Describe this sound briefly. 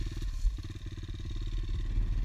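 Honda CRF110 pit bike's small single-cylinder four-stroke engine running as it is ridden over rough ground, with frequent knocks and rattles from the bike jolting over the trail.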